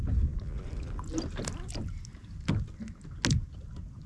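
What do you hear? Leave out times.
Sea-kayak ambience: a low wind rumble on the microphone and water lapping at the kayak hull, with several short knocks and taps.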